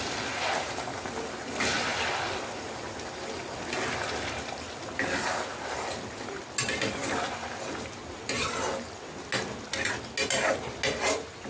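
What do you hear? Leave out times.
A steel ladle stirring a pork and potato curry in a metal wok.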